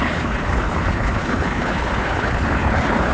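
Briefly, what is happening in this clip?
Boeing 737-300's twin CFM56-3 turbofan engines at takeoff thrust: a steady jet roar with a deep rumble.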